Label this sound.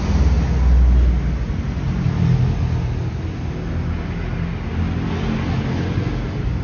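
rumble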